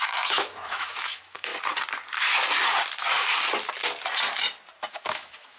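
Cardboard packaging being torn open by hand: crinkling and tearing with scattered crackles, a denser tearing stretch in the middle, dying away near the end.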